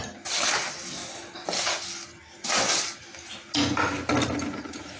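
Metal spatula scraping and stirring thick rice-flour dough in a metal pan, several short scrapes, then a few sharp metallic clinks a little under four seconds in.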